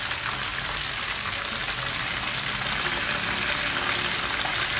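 Croaker fish frying in a pan of hot oil: a steady sizzle with many small crackles from the bubbling oil.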